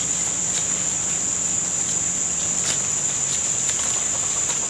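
Insects droning steadily at one high pitch, with a few faint rustles from cinnamon seedlings being pulled up by hand from the leaf litter.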